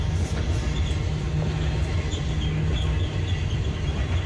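Coal train hopper cars rolling past: a steady rumble of steel wheels on the rails, with a few faint, short wheel squeals.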